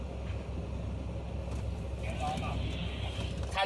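Steady low engine rumble with no change in pitch, heard through the closed glass of a vehicle cabin.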